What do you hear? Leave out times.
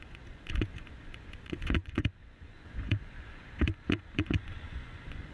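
Bicycle rolling along a concrete path beside highway traffic: a steady hiss of passing cars and wind, broken by frequent rattling knocks from the bike and its mounted camera jolting over bumps.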